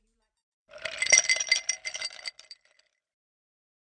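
Glass clinking: a quick run of bright clinks with ringing tones, starting about a second in and dying away within two seconds.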